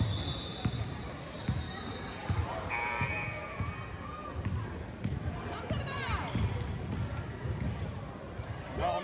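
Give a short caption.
Basketball dribbled on a hardwood gym floor, a run of low thumps.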